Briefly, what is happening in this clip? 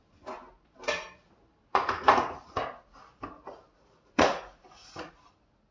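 Scattered clicks, knocks and rustling as a sanding belt is fitted by hand onto a Grizzly benchtop belt sander and its tension arm is worked, with the motor off.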